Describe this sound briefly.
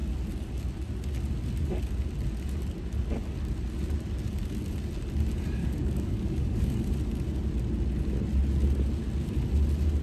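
Steady low road noise inside a car's cabin while driving on a wet freeway: tyres on rain-soaked pavement and the car's running gear.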